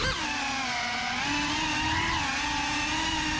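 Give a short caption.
FPV quadcopter's brushless motors and propellers whining in flight, heard through the camera on board.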